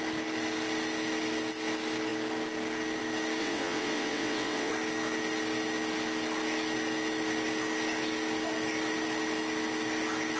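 Vacuum cleaner running steadily, its motor holding a constant hum and whine.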